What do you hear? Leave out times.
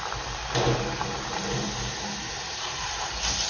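Chana dal fritters (parippu vada) bubbling and sizzling steadily in hot coconut oil in a wok.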